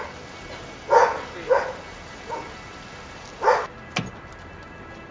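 A dog barking, about five short barks spaced roughly a second apart, then a single sharp thud about three and a half seconds in.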